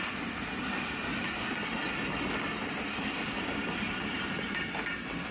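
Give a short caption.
Pakistan Railways express passenger train rolling past at speed: a steady rumble of coach wheels on the rails, with the clickety-clack of wheels crossing rail joints.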